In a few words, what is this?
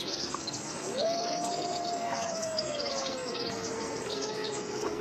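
birds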